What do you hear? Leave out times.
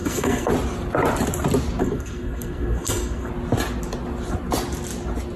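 An iPad Pro and its protective case being handled on a desk: a scattered series of light clicks and knocks as the tablet is pressed and shifted in the case.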